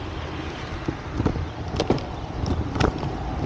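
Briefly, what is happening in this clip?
Street traffic.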